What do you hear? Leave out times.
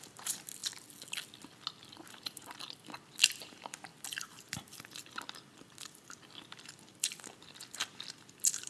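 Close-miked chewing with irregular sharp crunches and clicks, a few of them much louder than the rest.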